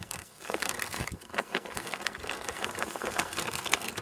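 Sealed green plastic ration-pack bags crinkling as they are handled and moved, a dense run of irregular crackles.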